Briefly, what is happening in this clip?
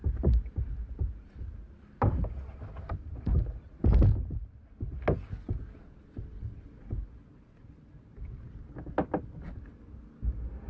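Irregular knocks, thumps and rubbing on a plastic sit-on-top kayak hull as a paddle and gear are handled on it and the paddler climbs aboard, picked up through the hull by a camera mounted on the deck.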